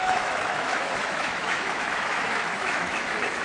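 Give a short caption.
Many people applauding in a large chamber: dense, steady clapping at an even level.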